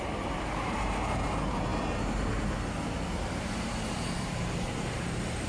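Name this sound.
forge blower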